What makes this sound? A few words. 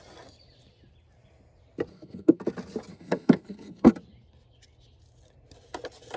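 hive frames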